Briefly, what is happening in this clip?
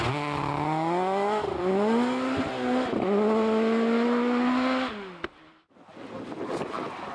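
Rally car engines revving hard, the pitch climbing and dropping again and again through gear changes, in four separate passes that each cut off abruptly.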